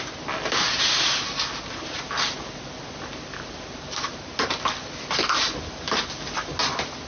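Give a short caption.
Light rustling and scattered soft taps and clicks from a person moving and posing.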